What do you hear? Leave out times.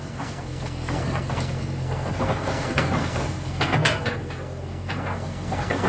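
Kato crawler excavator's diesel engine running steadily.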